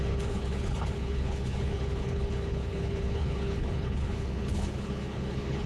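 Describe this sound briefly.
A MAN diesel engine in an Alexander Dennis Enviro 300 single-deck bus revving high on a downhill run, heard from inside the passenger saloon. The engine note holds steady.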